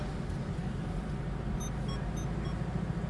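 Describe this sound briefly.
Car interior sound while driving slowly: a steady low engine and road rumble.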